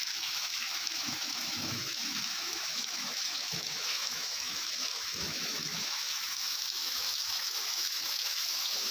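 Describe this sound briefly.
Heavy rain pouring and splashing steadily.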